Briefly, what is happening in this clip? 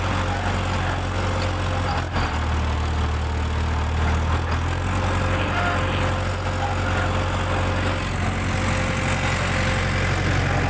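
Farm tractor engine running steadily with a deep, even hum while working a field.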